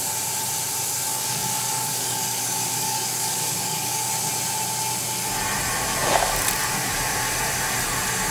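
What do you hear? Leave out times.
Bandsaw sawmill running steadily as its blade cuts through a walnut log, a hissing cut over the machine's steady hum.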